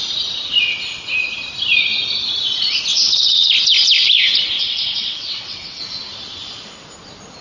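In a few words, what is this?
bird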